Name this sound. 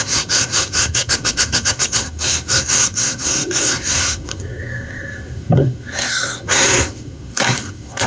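drawing strokes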